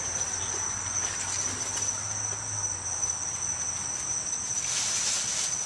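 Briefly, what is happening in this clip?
Steady high-pitched insect trilling.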